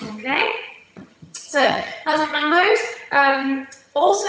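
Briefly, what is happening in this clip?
A woman speaking, in short phrases across the whole stretch.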